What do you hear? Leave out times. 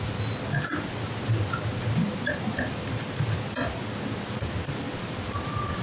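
Computer keyboard keys being typed at a slow, uneven pace: faint separate key clicks.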